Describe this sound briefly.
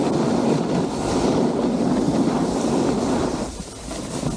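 Snowboard sliding over groomed snow, a continuous scraping rush that eases off briefly several times as the board changes edges, mixed with wind noise on the microphone.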